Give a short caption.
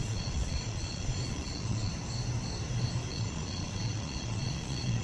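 Night insect chorus: crickets chirping in a steady rapid pulse, with other insects trilling on steady high notes.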